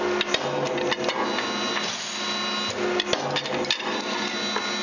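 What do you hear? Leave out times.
Metal Muncher 50-ton hydraulic ironworker running.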